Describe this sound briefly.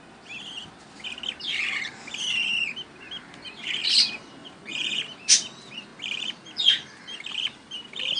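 Budgerigar chicks chirping.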